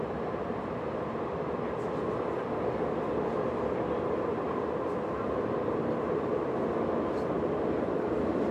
São Sebastião, Lisboa, Portugal - The Red Line (Lisbon Metro)
The Red Line (Lisbon Metro), from Airport to Sao Sebastião.
11 April 2022